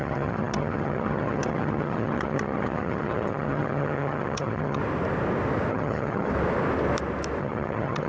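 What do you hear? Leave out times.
Steady noise of idling diesel truck engines, its level stepping abruptly up and down several times.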